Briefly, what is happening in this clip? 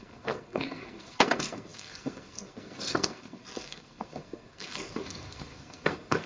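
Footsteps and wooden café chairs being pulled out and set down on a stone pavement: scattered knocks and short scrapes.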